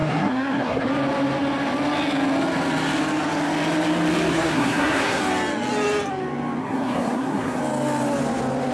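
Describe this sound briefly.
Several Lightning Sprint cars, small winged dirt-track sprint cars, running laps together. Their engines rise and fall in pitch again and again as they rev down the straights and ease off into the turns, the notes overlapping.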